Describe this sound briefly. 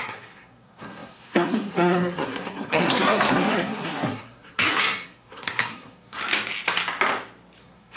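Plastic toy track pieces and parts being pulled out of a cardboard box and set down, rustling and clattering in irregular bursts with short pauses.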